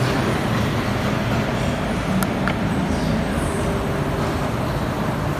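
Aftermarket electric tailgate-lift struts on a 2019 Infiniti Q60 lowering the trunk lid, a faint motor whir under a steady noisy hum, with two light clicks about two and a half seconds in.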